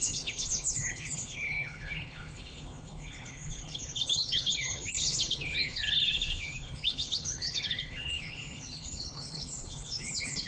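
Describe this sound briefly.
A dense chorus of several songbirds chirping and singing at once.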